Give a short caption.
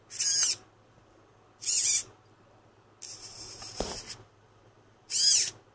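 Hobby servo motors in a robotic hand whining in short bursts as they drive the fingers, each burst with a sliding pitch.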